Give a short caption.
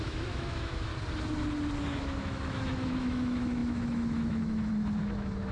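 Racing sportbike engine running hard at speed, heard from an onboard camera under heavy wind rush. Its pitch holds high through most of the stretch.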